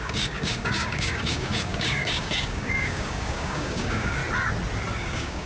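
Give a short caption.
A large fish being scaled with a hand scraper.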